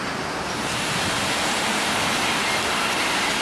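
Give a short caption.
Vintage railway carriages rolling past on the track, their wheels running with a steady rumble and a wavering high squeal of the flanges.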